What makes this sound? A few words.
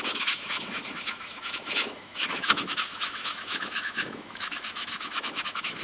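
sandpaper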